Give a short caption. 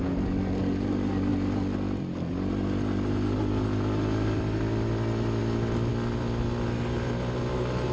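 Off-road motorcycle engine running hard at high revs across open flat ground, held up against its rev limiter. The engine note climbs slowly.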